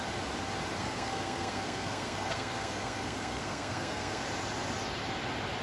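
Steady background hiss and hum in an indoor aquarium, from the running water, aeration and machinery, with a faint steady tone beneath and no distinct events.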